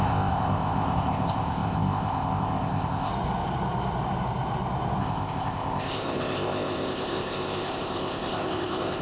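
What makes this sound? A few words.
tractor engine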